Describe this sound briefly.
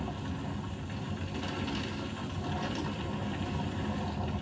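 Steady rushing, rumbling ride noise from GoPro Hero 7 bike-ride footage, played back through a TV's speakers.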